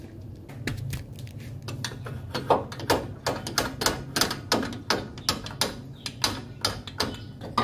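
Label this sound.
ratchet wrench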